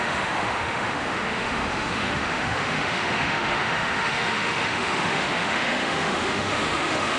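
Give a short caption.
Airbus A330-343's Rolls-Royce Trent 700 turbofans running as the jet comes in low and lands on a wet runway, over a steady hiss of heavy rain.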